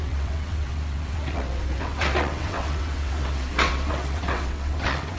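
Komatsu excavator tearing into a building's facade with its grapple claw: its engine runs steadily under a string of sharp cracks and crunches as the wall breaks apart.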